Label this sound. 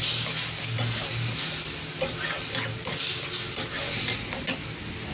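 wok stirring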